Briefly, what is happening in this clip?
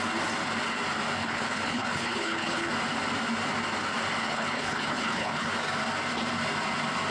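Steady hum and even rushing noise of a kitchen appliance running.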